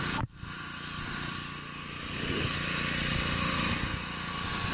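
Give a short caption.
Pressure washer running, with a steady low motor hum under the hiss of its water jet spraying onto wooden steps and deck boards.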